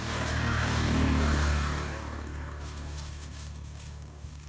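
A motor vehicle passing on the road. Its engine and tyre noise swell to a peak about a second in, then fade away.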